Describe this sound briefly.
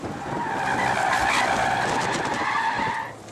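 Mazda MX-5 roadster's four-cylinder engine, heard from inside the open cockpit, revving up and down repeatedly as it is driven hard, over wind noise.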